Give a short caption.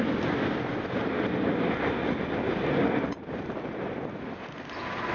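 Jet engines of a twin-engine widebody airliner climbing out after takeoff: a steady, dense roar.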